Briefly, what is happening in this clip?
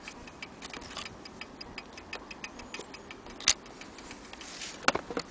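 Vintage mantel clock movement ticking quickly and evenly, with a few louder knocks and taps from the case being handled.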